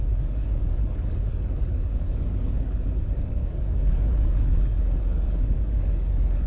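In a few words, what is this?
aircraft engine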